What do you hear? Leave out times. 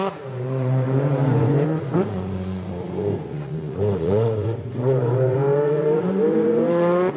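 Lotus Exige Cup 260 rally cars' supercharged four-cylinder engines revving hard, the pitch climbing and dropping again and again through gear changes and lifts off the throttle.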